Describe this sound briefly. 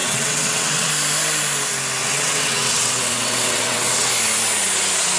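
Open Super Stock pulling tractor's turbocharged diesel engine running flat out under load as it drags the sled, loud and steady.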